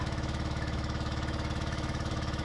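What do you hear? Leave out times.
Motorized outrigger boat's (bangka's) engine running steadily at a constant speed, with a low, even drone.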